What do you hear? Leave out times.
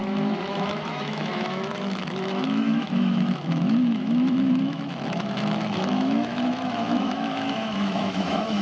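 Rallycross cars racing, engines revving hard with the pitch climbing through the gears and falling back on lifts and shifts.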